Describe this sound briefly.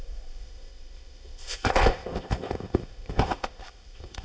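Hands handling a small plastic charger adapter, its connector and a coiled cable: scattered sharp plastic clicks and taps with short spells of rustling.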